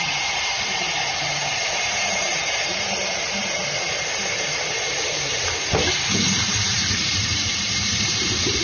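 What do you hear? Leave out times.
Bathroom sink faucet running a steady stream into the basin and down the drain, testing the newly repaired drain. A few short knocks sound over the running water.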